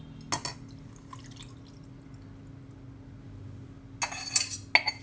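Soy sauce mixture faintly trickling and dripping from a stainless saucepan through a fine mesh strainer, straining out the bonito flakes, with a light tap a little under half a second in. From about three and a half seconds in, chopsticks clink and scrape against the saucepan as they press the soaked flakes.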